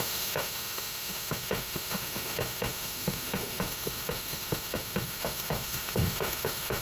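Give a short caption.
Small dry grains sizzling as they toast in a hot ceramic-coated skillet, stirred with a wooden spatula that scrapes and clicks against the pan many times.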